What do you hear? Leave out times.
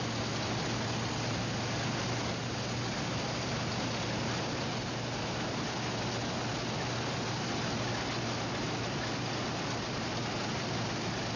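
Allis-Chalmers All-Crop self-propelled combine running while it cuts and threshes grain: a steady low engine hum under a broad, even rush of machinery noise, loud and unchanging.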